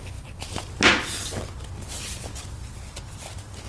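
Hands working a fabric tube filled with plastic beads while tying an overhand knot: faint rustling of the fabric, with one sharp click about a second in followed by a brief swish.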